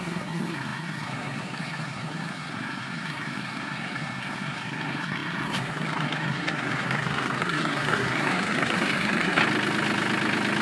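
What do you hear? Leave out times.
Compact tractor engine running steadily.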